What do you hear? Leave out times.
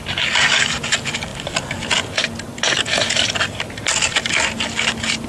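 Irregular clicking, light clinking and scraping close to the microphone: handling noise from gear being worked by hand.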